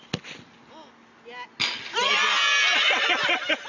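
A football kicked hard, with a sharp knock just under two seconds later, followed by a group of women shrieking and cheering loudly for about two seconds.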